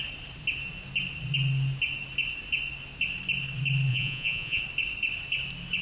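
Eurasian bittern booming: short, deep booms about every two seconds. Over it, another bird gives a steady run of short high chirps, two to four a second, quickening in the middle.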